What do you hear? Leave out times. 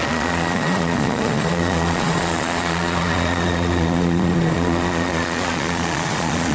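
Diesel engines of a Class 165 Networker Turbo running, with a steady low drone.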